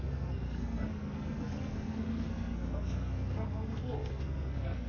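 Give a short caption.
Alexander Dennis Enviro400 MMC double-deck bus heard from inside, its engine running steadily as it drives along.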